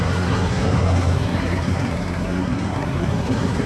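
Steady low helicopter drone with a faint hiss, unchanging throughout.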